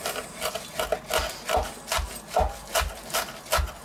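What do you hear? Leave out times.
Chef's knife chopping fresh herbs (rosemary and parsley) on a wooden cutting board.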